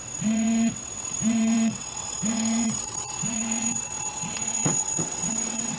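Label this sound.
phone alarm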